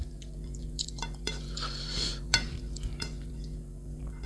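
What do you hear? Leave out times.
Close-up eating sounds: chewing with sharp wet mouth clicks, and fingers squishing and mixing rice with curry on a plate, over a steady low hum.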